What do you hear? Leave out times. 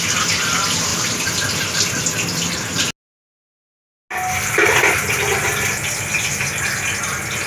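Rinse water pouring steadily from an aluminium pot of washed rice into a stainless steel sink.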